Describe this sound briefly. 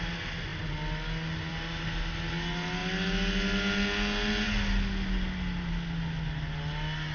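Arctic Cat snowmobile engine running at speed, its pitch sagging and climbing again as the throttle is eased and reopened, with two deeper dips. A steady rush of wind runs underneath.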